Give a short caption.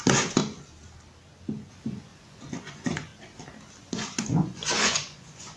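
Rotary cutter blade rolling through layers of cotton patchwork on a cutting mat in several short strokes, two longer ones early on, with clicks and knocks from the acrylic ruler and the cutter being handled between cuts.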